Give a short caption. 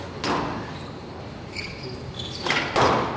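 Squash rally.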